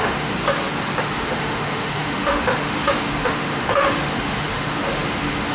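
A wooden spatula tapping and scraping against a frying pan while curry is stirred: a scatter of light, irregular taps, the loudest about three and a half seconds in, over a steady low hiss.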